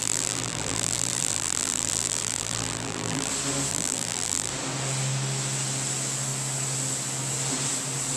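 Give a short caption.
Pressure washer running steadily: a continuous engine hum under the loud hiss of a high-pressure whirl-tip spray blasting wet concrete.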